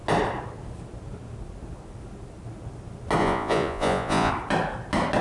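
Chalk on a chalkboard while characters are written: one sharp tap just after the start, then from about three seconds in a run of quick taps and strokes, two or three a second.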